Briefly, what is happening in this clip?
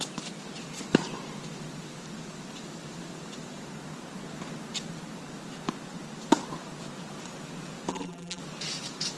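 Tennis rally on a hard court.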